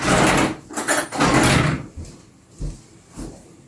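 A kitchen drawer sliding open and then shut as a fork is fetched, two scraping slides with a click between them, followed by a few light knocks.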